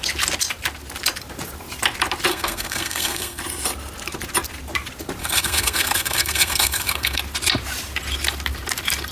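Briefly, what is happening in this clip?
Metal parts and hand tools clicking, rattling and knocking as a Riga 12 moped is dismantled by hand.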